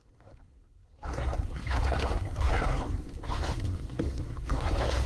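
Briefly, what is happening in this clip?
Shallow water sloshing and splashing as a person wades and moves a hand net through it, in irregular bursts over a low rumble.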